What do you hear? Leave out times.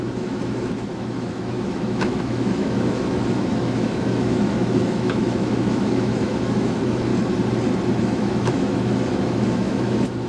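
Steady machine hum of a running motor, unchanging in pitch, with a few faint clicks as small metal pen parts are handled.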